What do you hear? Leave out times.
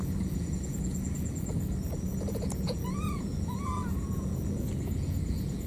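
Steady low hum under a continuous high, pulsing insect trill, with a few faint short rising squeaks from a small animal.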